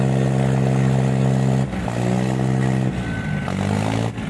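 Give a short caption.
Diesel tractor engine running flat out under heavy load in a tractor tug-of-war.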